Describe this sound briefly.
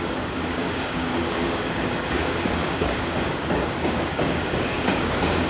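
Freight train of autorack cars rolling steadily past close by: a continuous rumble of steel wheels on the rails with scattered wheel clicks.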